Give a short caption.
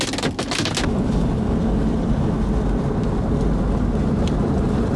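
Heavy rain and wind noise on a vehicle driving through a thunderstorm.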